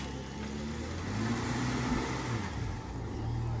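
Great Wall Poer pickup's engine revving unevenly, its pitch rising and falling, as the truck labours up a muddy slope and makes little headway.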